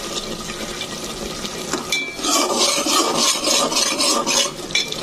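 Thick prawn and masala curry bubbling and sizzling in a metal pot, its spices fried down until the oil rises, while a metal spatula stirs and scrapes the pot in quick strokes. The stirring grows louder about two seconds in, with a brief metallic scrape.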